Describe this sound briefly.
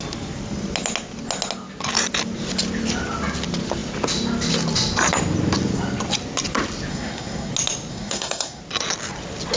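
Sharp clicks and taps from hand work on a hard material, several coming in quick clusters of three to six.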